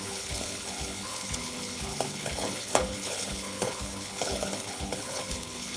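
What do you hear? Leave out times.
Chopped onions sizzling steadily in hot oil with mustard seeds and cumin in an aluminium pot, as they are sautéed until they brown.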